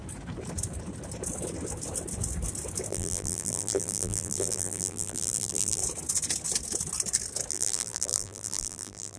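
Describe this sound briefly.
Automatic car wash heard from inside the car: water spray and spinning cloth brushes hitting the windows and body, a steady high hiss.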